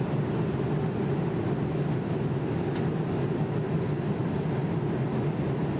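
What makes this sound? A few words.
jet airliner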